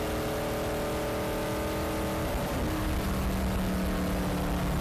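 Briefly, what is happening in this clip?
Stock car's V8 engine running hard at high revs, heard from inside the car, very loud over a constant rush of wind and road noise.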